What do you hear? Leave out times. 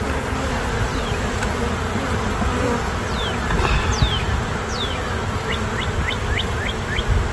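Honeybees buzzing steadily in large numbers around an open, crowded beehive. A few light knocks from the wooden hive parts being handled.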